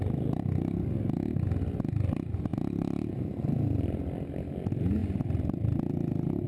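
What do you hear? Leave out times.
Dirt bike engine revving up and falling back again and again.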